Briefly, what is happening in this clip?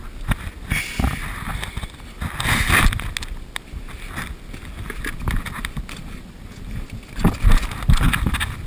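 Irregular scuffing, rustling and knocks of someone clambering through a narrow rocky cave passage, with the camera rubbing and bumping against rock and clothing.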